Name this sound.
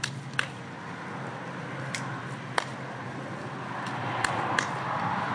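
kitchenware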